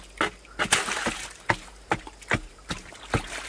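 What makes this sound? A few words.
digging tool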